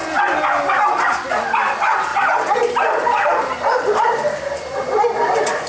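Boston Terriers yipping and whining, with short high calls overlapping one another without a break.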